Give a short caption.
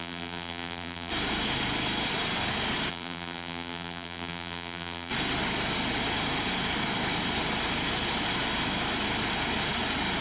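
Twin turbine engines, main rotor and Fenestron tail rotor of a Eurocopter EC135 helicopter running steadily on the ground before take-off. It is a loud, even rush of rotor and turbine noise with a thin high whine over it, with no change in level.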